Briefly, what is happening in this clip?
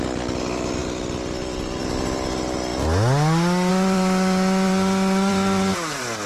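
Stihl chainsaw running steadily.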